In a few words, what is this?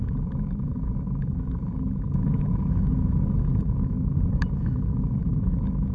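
wind noise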